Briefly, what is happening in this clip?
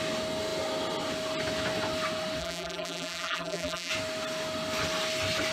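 Wet-and-dry vacuum running with a steady whine while its nozzle is worked over the underside of a van, sucking up caked road dirt and grit with irregular scraping and rattling at the nozzle.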